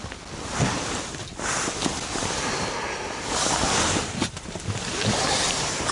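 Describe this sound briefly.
Wind rushing against the ice-fishing tent: a steady noise that swells and eases, with a few light knocks.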